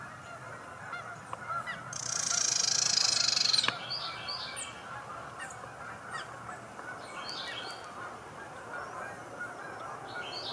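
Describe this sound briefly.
A flock of geese honking steadily, many calls overlapping.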